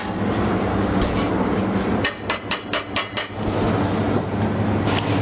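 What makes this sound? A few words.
stirring spoon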